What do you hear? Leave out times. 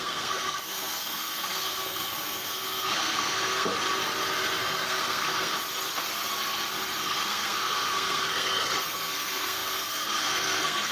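Large vertical band saw ripping timber.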